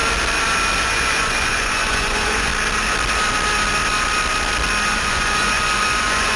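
Twin 100cc two-stroke kart engines running hard at racing speed, picked up by an onboard camera mounted on the kart. The engine note holds near steady and eases slightly lower over the seconds, under heavy wind rush on the microphone.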